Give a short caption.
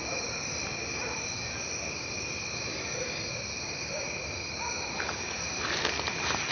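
Night chorus of crickets and cicadas: several steady high-pitched trills at different pitches, one of them pulsing evenly.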